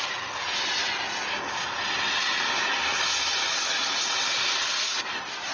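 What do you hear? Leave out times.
Hand-held gas torch burning with a loud, steady hiss as its flame is played across a wooden door to char it, the level dipping briefly a couple of times as the torch moves.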